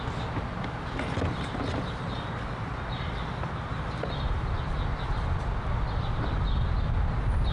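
Steady low outdoor background rumble, with two faint knocks about one and four seconds in.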